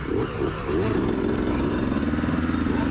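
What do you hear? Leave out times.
Two-stroke enduro motorcycle engines, a KTM 150 and a Yamaha YZ 125, running at low speed over rocky ground. The revs rise and fall in short blips, with steadier stretches in between.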